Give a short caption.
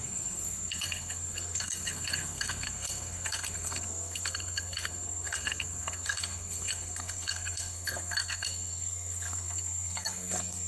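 Steel wrenches clinking against each other and against the control valve body, with irregular sharp metallic clicks while a fitting on the side of the valve is tightened.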